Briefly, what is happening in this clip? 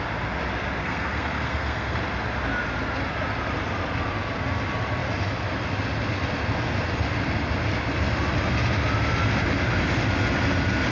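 British Rail Class 47 diesel locomotive hauling a train of oil tank wagons passes close by.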